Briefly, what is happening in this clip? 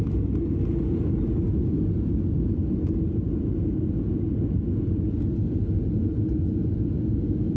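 Cabin noise of a Boeing 737-800 landing: a steady low rumble of engines and airflow on final approach.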